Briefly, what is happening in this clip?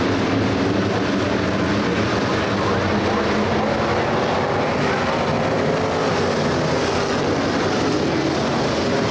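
A pack of dirt-track race car engines running together, their pitch rising and falling as the cars sweep past.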